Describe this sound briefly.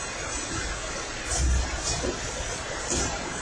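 Playing cards being handled and set down on a playmat-covered table: a few short sharp taps.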